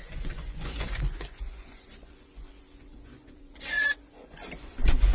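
Someone moving about in a tractor cab: rustling and small knocks, a short squeak about three and a half seconds in, and a heavy thump a second later, the loudest sound here. The engine is not running.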